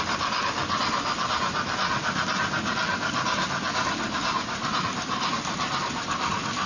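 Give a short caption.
Model railway trains running on the layout: a steady rhythmic whirr and rattle of locomotives and wagons on the track.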